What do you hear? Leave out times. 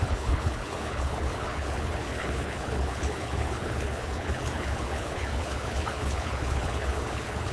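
Monsoon rain falling steadily, with scattered drops ticking on nearby surfaces.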